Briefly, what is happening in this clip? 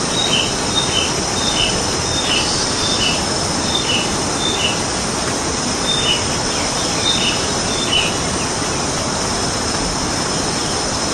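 Forest ambience: a steady high insect chorus.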